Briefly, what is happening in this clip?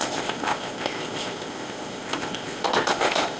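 Cardboard box and inner packaging of an iPod shuffle Dock being handled and opened.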